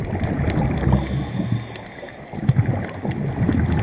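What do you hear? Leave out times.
Muffled underwater noise through a GoPro's waterproof housing.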